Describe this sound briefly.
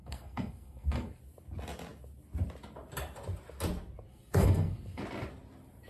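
A series of irregular knocks and thumps, some with a scuffing rustle.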